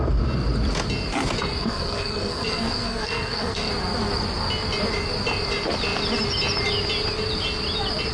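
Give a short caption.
Insects chirping in a steady high trill, with a lower steady hum beneath it and a few sharp clicks.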